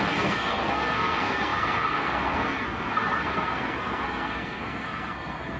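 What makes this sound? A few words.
passenger train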